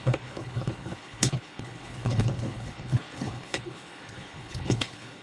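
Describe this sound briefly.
Irregular clicks, taps and knocks of hard acrylic robot-kit parts being handled and fitted together, a hexapod leg being attached to the body.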